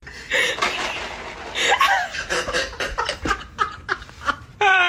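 A person laughing hard in quick, breathy bursts, rising to a high, wavering laugh near the end.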